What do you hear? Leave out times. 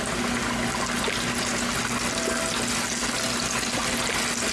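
Coated chicken nuggets frying in hot peanut and extra virgin olive oil: a steady sizzle dotted with small pops and crackles, growing slightly louder.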